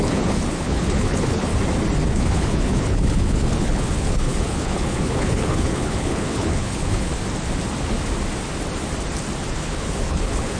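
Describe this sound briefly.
Steady rain falling.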